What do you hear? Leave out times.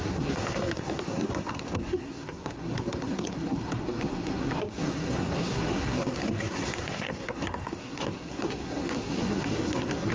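Scattered clicks and knocks of a Piper Cherokee 180G's engine cowling being handled and pinned back into place, over a steady hum.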